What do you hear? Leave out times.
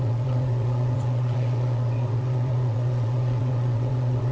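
Steady low hum of a bathroom exhaust fan, with a few brief rustles and clicks of hands and a hair clip working through hair.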